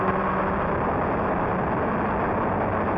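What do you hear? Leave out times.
DJI Phantom quadcopter's motors and propellers droning steadily in flight, heard through the microphone of a camera mounted on the drone.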